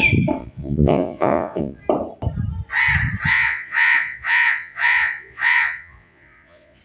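A crow cawing six times in a steady series, about two caws a second.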